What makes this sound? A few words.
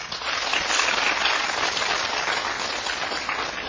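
applause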